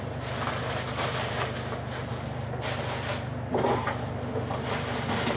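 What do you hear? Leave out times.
Handling noise: things being moved and set down on a desk, a few short knocks.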